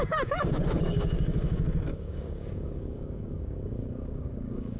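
Motorcycle engine running with a rapid, even pulsing note, then easing off about two seconds in to a lower, steady running sound.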